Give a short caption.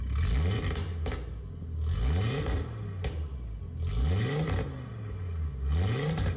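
Audi RS3 8V's turbocharged 2.5-litre five-cylinder engine through an Armytrix aftermarket exhaust, stationary and being revved: loud, sharp blips that rise and fall quickly, repeated many times, with spells of idle between the runs of revs.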